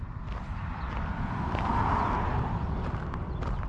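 Vehicle rolling slowly over a gravel road: tyres crunching on the stones over a steady low rumble, the crunching swelling and peaking about two seconds in.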